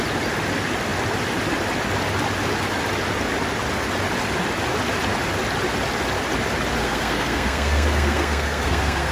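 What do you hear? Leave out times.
Steady rushing wash of a mountain river.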